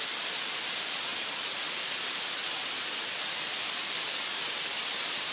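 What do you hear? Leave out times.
75-tonne kerosene/liquid-oxygen rocket engine running at full thrust in a static hot-fire test, a steady, loud rushing noise.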